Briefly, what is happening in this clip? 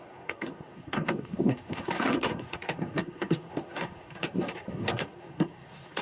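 Handling noise from a small truck's cab floor: rustling and irregular knocks and clicks as the floor carpet is lifted off the plastic engine access cover and laid back down.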